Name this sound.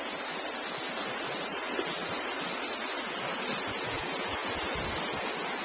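river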